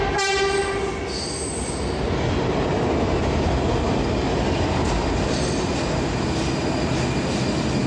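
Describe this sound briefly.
R46 subway train entering the station: a rising whine.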